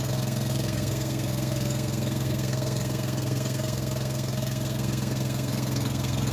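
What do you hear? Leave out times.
Engine of a motorized outrigger boat (bangka) running steadily under way, a loud, even drone that holds one pitch.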